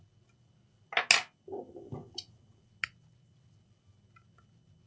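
A few sharp clicks and scrapes of a metal craft-knife blade working at the rubbery adhesive strip along the edge of a laptop screen. The loudest pair of clicks comes about a second in, followed by softer scraping and a couple of single ticks.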